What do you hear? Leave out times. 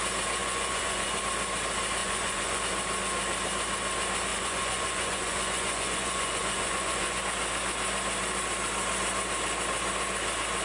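Sawmill band saw and its drive running steadily: a constant machine drone with a held tone, unchanging throughout.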